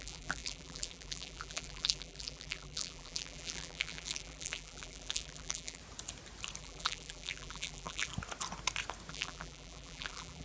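A Shih Tzu chewing a small dry treat: a fast, irregular run of faint crunches and clicks of its teeth.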